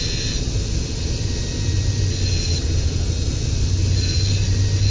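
Belt grinder running with a steady low hum and hiss as a steel sword guard is ground against the belt. A faint high whine comes and goes several times.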